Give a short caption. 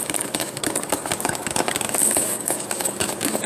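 Rapid, continuous fingernail tapping and crinkling on a thin plastic water bottle, a dense run of small sharp clicks.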